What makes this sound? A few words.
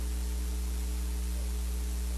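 mains hum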